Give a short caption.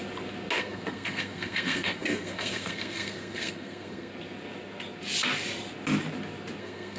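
Handling noise from a shop vacuum's plastic hose and wand: scattered knocks, clacks and rustles as they are moved about.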